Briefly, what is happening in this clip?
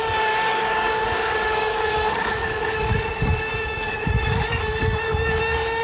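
Pro Boat RC speedboat running at speed, its motor giving a steady whine.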